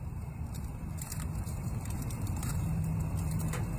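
Steaks searing under a propane infrared grill burner on high: a steady sizzle with a few sharp crackles of spitting fat, over a low steady rumble.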